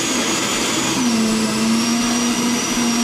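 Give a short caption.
Philips countertop blender motor spinning up and running steadily with a high whine, puréeing a jar of spinach over a cooked base.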